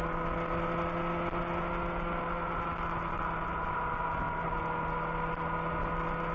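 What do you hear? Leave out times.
Inline-four sport motorcycle engine cruising at a steady highway speed, its pitch drifting slightly up and down with small throttle changes, heard from the bike itself with wind rushing over the microphone.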